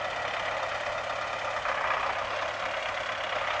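MTZ-80 tractor's four-cylinder diesel engine running steadily while its front loader lifts a round hay bale onto a trailer.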